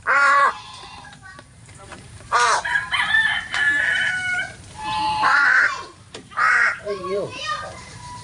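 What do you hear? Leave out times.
Pet crows cawing loudly in repeated bouts of harsh calls.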